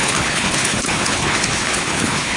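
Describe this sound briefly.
Wood campfire crackling: a steady hiss of burning logs with scattered sharp pops.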